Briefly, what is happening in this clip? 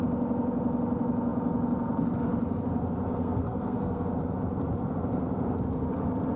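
Truck driving at road speed, heard from inside the cab.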